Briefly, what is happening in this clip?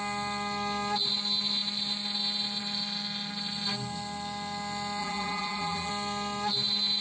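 CNC router spindle running with a small end mill cutting a pocket in a wooden board.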